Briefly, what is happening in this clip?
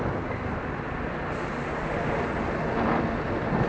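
Steady rush of road noise from a moving motorbike: wind and engine running at an even cruise.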